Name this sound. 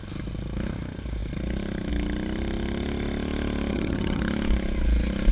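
motorcycle engine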